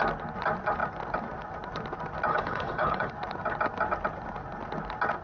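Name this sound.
clicking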